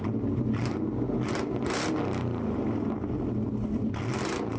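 Cadillac Escalade EXT's 6.2-liter V8 running through an aftermarket exhaust, heard at the tailpipes: a deep, steady exhaust note with a few short hissy bursts.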